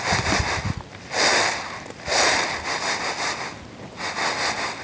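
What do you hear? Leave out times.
Castor beans being winnowed in a round tray.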